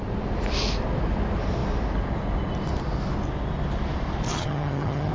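Motorcycle engine idling amid a steady rumble of traffic and wind, with two short rustles of a leather riding glove being pulled on, about half a second in and again near the end.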